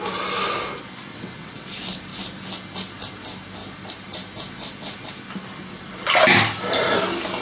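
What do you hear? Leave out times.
Rockwell 6S safety razor with a Wilkinson Sword blade on its mildest plate, scraping through three days' stubble in runs of short, quick strokes that give a dry scratching.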